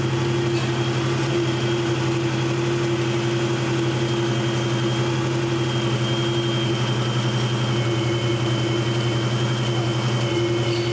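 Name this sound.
car engine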